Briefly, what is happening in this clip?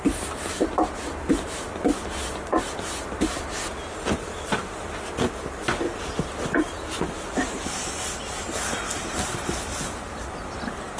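Freshly baked lavash bread handled at a tandoor: irregular dry clicks and crackles over a steady faint hiss.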